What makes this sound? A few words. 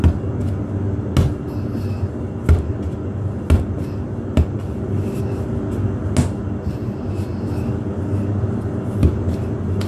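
dough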